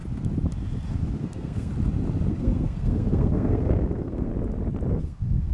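Wind buffeting the microphone: a loud, uneven low rumble that swells and dips.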